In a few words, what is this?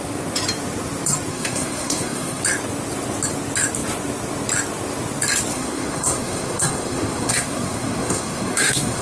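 cutlery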